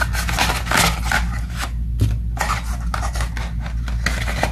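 A small cardboard cosmetics box being opened by hand: scattered rustling and handling, with a few sharp clicks in the first second and a half.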